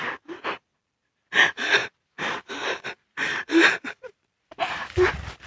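A man breathing in short, breathy gasps, in quick runs of breaths broken by brief silences.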